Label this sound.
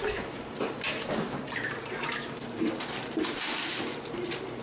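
sink water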